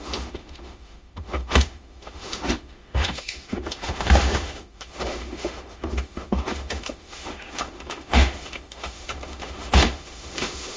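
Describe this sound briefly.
Cardboard shipping box being opened by hand: irregular scraping and rubbing of cardboard as the flaps are pulled open, with a few sharp knocks.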